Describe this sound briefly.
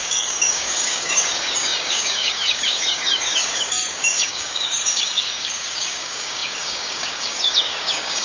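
Wind chimes tinkling throughout.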